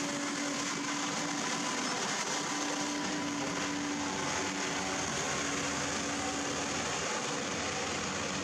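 Amphibious backhoe's diesel engine and hydraulics running steadily under load while it digs, with a steady drone.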